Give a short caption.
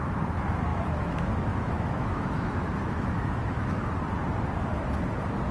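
Steady outdoor background rumble.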